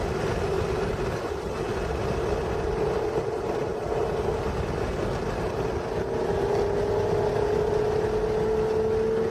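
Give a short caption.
The 1996 Acura NSX's stock 3.0-litre V6 running hard, heard from inside the cabin on track. Its engine note climbs under throttle several times and drops away in between under braking, over steady road and wind noise.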